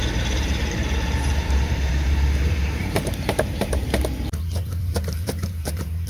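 Homemade plastic-spool line reel turning on its stakes, giving irregular clicks as line pays out. The clicks start about three seconds in and come faster near the end, over a steady low rumble.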